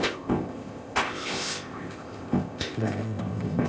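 Oven door being opened and a metal baking sheet pulled out of the oven: several short clicks and clanks, with a brief scraping rush about a second in.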